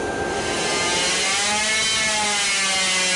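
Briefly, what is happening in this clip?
Supercharged 50cc two-stroke engine running hard on a dyno at about 12,000 to 14,000 rpm, its pitch wavering up and down.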